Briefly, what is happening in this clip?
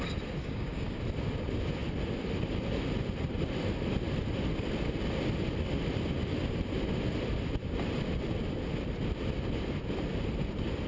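Wind and road rumble on a helmet-mounted action camera while riding a mountain bike on tarmac.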